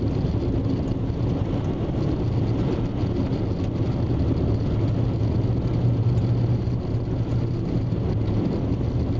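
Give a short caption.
Road noise heard inside a vehicle driving on a dirt road: a steady low rumble of tyres and engine.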